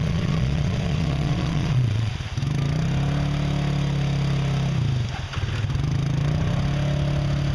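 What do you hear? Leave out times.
ATV (four-wheeler) engines running and revving as the quads churn through mud holes and water, the engine note sagging and picking up again under load, with mud and water spraying off the tyres.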